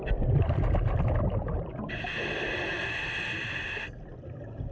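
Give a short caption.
A scuba diver breathing through a regulator underwater.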